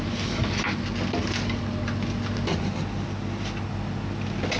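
A few sharp plastic clicks and taps as a hair dryer's plastic housing is handled and pressed shut, over a faint steady low hum.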